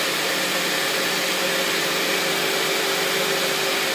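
Rebuilt vertical multistage centrifugal well pump, driven by a three-phase 380 V electric motor, running steadily after priming: an even motor hum with a broad hiss. It runs smoothly on its newly replaced bearings, without the racket of the worn ones.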